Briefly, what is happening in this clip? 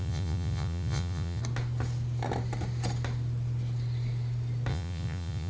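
Small metal tool clicks and taps on a harmonica over a steady low hum.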